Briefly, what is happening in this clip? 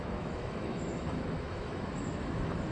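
Steady rushing roar of water pouring over a river dam, even and unbroken.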